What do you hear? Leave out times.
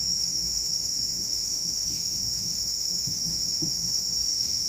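Evening chorus of crickets: one steady, unbroken high-pitched trill.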